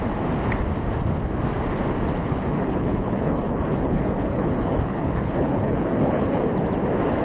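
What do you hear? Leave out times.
Loud, steady wind rushing over the microphone: the airflow of a paraglider in flight.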